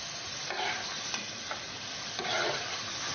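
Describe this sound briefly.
Cashews and raisins sizzling in hot sunflower oil in a pan, with a spoon scraping the pan a few times as they are scooped out.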